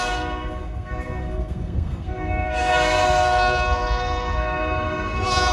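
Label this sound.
freight train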